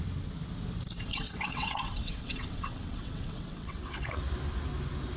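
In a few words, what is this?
liquid pouring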